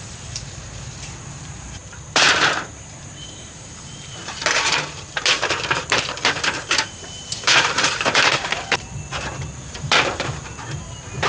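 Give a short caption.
Irregular sharp clicks and clattering knocks of hard objects being handled.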